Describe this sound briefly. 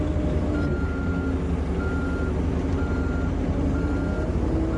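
Wheel loader's diesel engine running loudly as it backs away.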